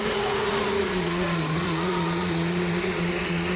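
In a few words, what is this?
diesel engine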